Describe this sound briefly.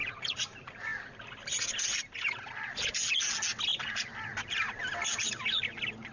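A colony of budgerigars chattering, many birds calling at once in a continuous stream of short, sharp chirps and squawks.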